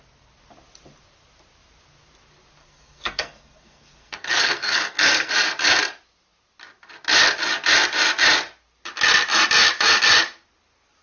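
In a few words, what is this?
saw file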